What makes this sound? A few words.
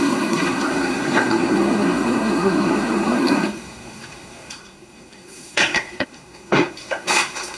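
espresso machine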